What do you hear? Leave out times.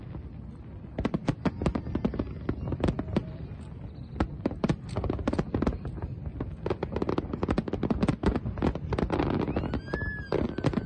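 Fireworks display: aerial shells and fountains going off in a dense, unbroken barrage of bangs and crackles.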